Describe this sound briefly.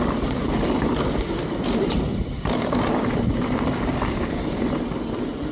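Mountain bike riding fast down a dirt trail: tyres rolling over dirt and the bike rattling and knocking over bumps, with wind buffeting the camera microphone.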